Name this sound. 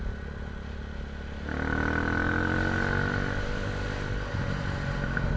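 vehicle engine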